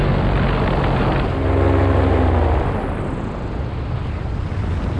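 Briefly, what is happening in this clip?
Paramotor engine and propeller running steadily under power.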